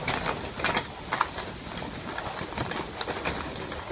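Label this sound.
clicks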